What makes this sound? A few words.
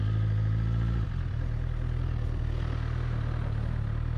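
motorcycle engine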